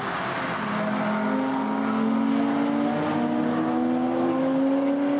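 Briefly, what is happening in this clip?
Several high-performance sports and race cars lapping a circuit, their engines revving hard through the gears. The engine notes climb in pitch and drop back again and again, with more than one car heard at once.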